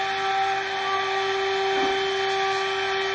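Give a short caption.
High-speed machining spindle on a parallel-kinematic robot running with a steady whine and a hiss, as the robot moves the tool through a machining task. A few brief, faint knocks come through now and then.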